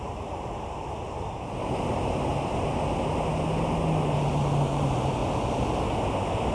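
Steady rushing of water spilling through a concrete culvert, getting louder about two seconds in as the view moves closer to the water.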